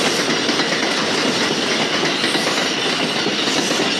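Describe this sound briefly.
Bombardier R142 subway trains passing close by, a loud steady running noise of wheels on rail with a thin, high wheel squeal during the first train.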